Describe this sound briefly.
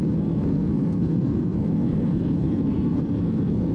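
Steady, loud low-pitched engine and airflow noise inside the cabin of a Boeing 737-800 climbing out just after takeoff, its CFM56-7B turbofans at climb thrust.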